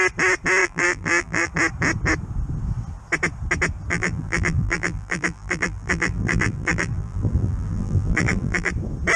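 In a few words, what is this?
duck call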